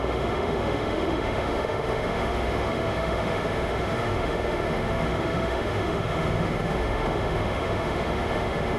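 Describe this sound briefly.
Eurocopter EC130 helicopter heard from inside its cabin as it descends to land: a steady, loud engine whine over the fast low pulsing of the main rotor.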